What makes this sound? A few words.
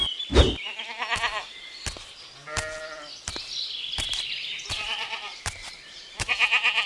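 sheep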